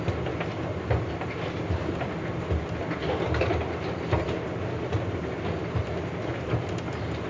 Park Ave, New York, NY, USA - An Escalator at Grand Central
Sound of an escalator at Grand Central.